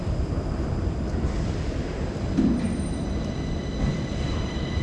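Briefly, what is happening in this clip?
Underground metro station ambience.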